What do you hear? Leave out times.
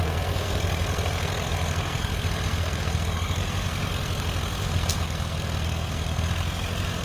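Small vintage Allis-Chalmers tractor's engine running steadily at low throttle, a low, evenly pulsing beat that holds level throughout.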